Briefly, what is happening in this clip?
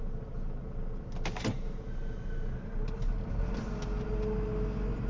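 Lorry diesel engine running, heard from inside the cab.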